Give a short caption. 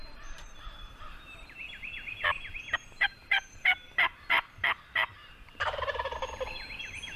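A wild turkey gobbler (longbeard) gobbling on the roost.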